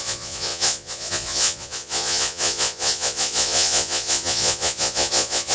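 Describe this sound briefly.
A bristle brush scrubbing oil paint onto a large stretched canvas in rapid back-and-forth strokes, making a dry, scratchy rubbing sound.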